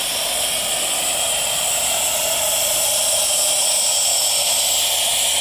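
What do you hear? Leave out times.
Steady, loud hiss of steam from an 18-inch vertical fire-tube boiler, with steam jetting up out of its smokestack.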